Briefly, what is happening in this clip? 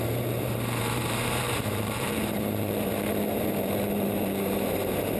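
Motor and propeller of a small camera-carrying remote-controlled aircraft, heard close on board with wind noise, running loud and steady. Its hum shifts up and down in pitch several times.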